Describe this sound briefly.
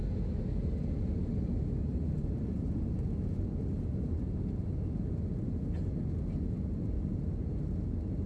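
Jet airliner's engines running as it moves along the runway, heard from inside the cabin over the wing: a loud, steady, deep rumble.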